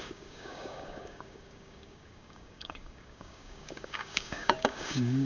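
Mouth sounds of a person tasting shochu: small sips, lip smacks and clicks. Near the end comes a short closed-mouth "hmm?", puzzled at a taste that is not what was expected.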